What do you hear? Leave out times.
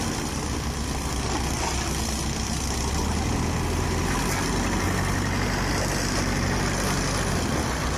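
JCB 3DX backhoe loader's diesel engine running steadily, its note shifting a few times as the loader dumps its front bucket and drives.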